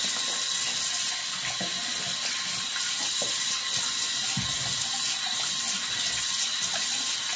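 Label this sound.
water tap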